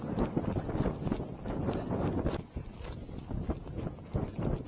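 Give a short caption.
Hoofbeats of an Arabian horse moving at pace over a grassy track, a quick irregular run of strikes over a steady low rumble of wind on the microphone.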